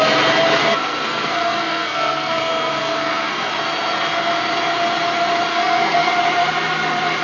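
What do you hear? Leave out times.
LEM electric meat grinder switched on.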